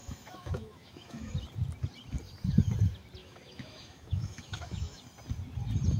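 Wind buffeting the microphone in irregular low rumbles, with faint bird chirps in the background.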